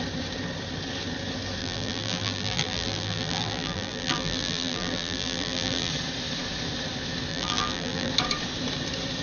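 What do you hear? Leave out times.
Skirt steak sizzling on a hot charcoal grill grate. A few sharp clicks of steel tongs on the grate are heard as the steaks are turned.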